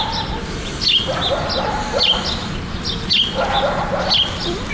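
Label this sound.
cat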